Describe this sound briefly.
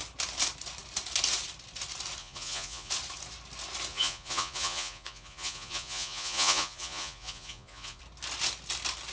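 Food cooking under the closed lid of an electric grill, crackling and popping irregularly.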